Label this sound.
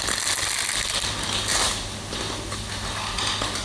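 packaging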